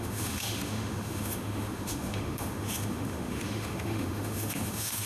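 A paintbrush dabbing and scraping against a canvas in short, irregular scratchy taps, with a longer scrape about five seconds in. A low steady hum sits underneath.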